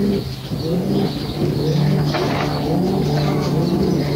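Doves cooing: a low call that rises and falls, repeated about twice a second, over a steady low hum.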